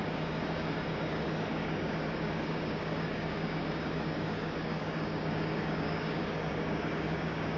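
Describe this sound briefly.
Heavy wrecker's diesel engine running steadily under a constant hiss.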